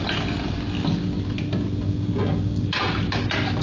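Spoon and glass clinking and tapping as a drink of sweetened condensed milk and syrup is poured and stirred. The clinks are sparse at first and come in a quicker run of sharper strikes from about three seconds in.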